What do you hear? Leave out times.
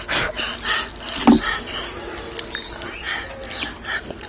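Wet squelching of bare hands tearing and mashing goat head curry with rice, mixed with open-mouthed chewing and lip smacks, full of small clicks.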